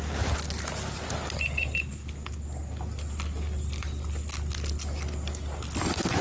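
Three short high beeps from a GoPro acknowledging the voice command to stop recording. Around them are light clicks and handling sounds of hands unhooking a bass, over a low steady hum, with louder rustling near the end.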